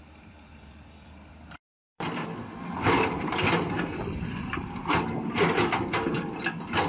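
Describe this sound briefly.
Caterpillar tracked excavator running while working through brush, with scattered cracks and snaps.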